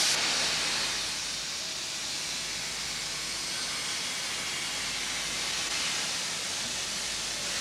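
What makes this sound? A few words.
steam locomotive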